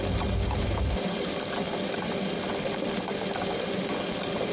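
Spring rolls deep-frying in hot oil: a steady sizzle with scattered small crackles.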